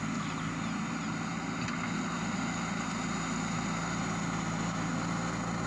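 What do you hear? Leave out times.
JCB 3DX Super backhoe loader's diesel engine working under load as the front bucket pushes soil.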